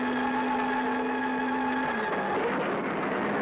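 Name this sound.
aircraft engine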